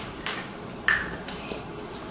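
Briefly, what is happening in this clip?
A couple of sharp clicks.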